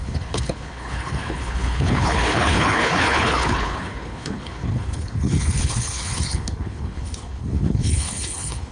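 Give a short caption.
Aerosol carburettor cleaner sprayed through its straw into a throttle body to loosen carbon deposits, heard as several short bursts of hiss, with hand scrubbing and handling noise. A steady low rumble runs underneath.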